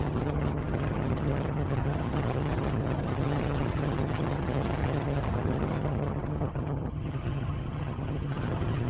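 Wind rushing steadily over the microphone of a GoPro mounted on the outside of a moving vehicle, with the vehicle's road rumble underneath. A low steady hum comes in near the end.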